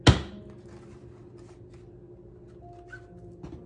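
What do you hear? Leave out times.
Neo Rider tarot deck being shuffled by hand.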